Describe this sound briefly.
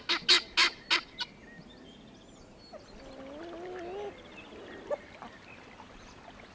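Kitchen knife striking a wooden cutting board while cutting lamb: scattered single knocks.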